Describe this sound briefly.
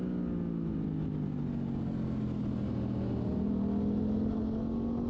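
Aprilia sport bike engine heard onboard at track speed.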